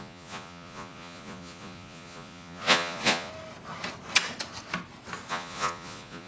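Sheets of paper being loaded into the rear input tray of an HP DeskJet 2842e printer: the paper rustles and taps against the plastic tray, with a scattering of sharp clicks and taps, two loud ones about three seconds in and a run of them over the last few seconds.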